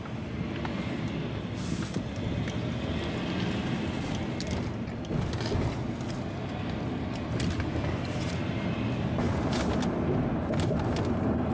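Steady low rumble of a car's cabin, with scattered small clicks and rustles on top. It grows a little louder near the end.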